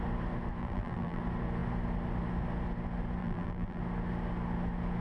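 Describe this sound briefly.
A 1965 Mustang GT350R pro-touring car's engine and exhaust droning steadily at freeway cruising speed, mixed with road and wind noise.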